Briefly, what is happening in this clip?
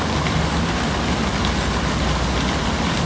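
Steady outdoor background noise: an even hiss with a low rumble beneath it, unchanging and without distinct events.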